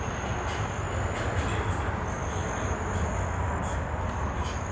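Steady outdoor night ambience: a low rumble with a thin, continuous high insect trill running through it.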